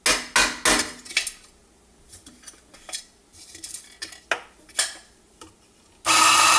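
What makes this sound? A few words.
coffee grinder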